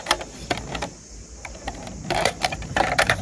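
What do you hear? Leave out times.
Irregular clicks and light taps of toy model ambulances being handled in the fingers: small hinged doors being swung open and shut, and plastic and metal parts knocking together.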